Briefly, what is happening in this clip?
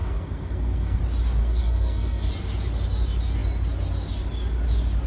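Outdoor ballpark ambience.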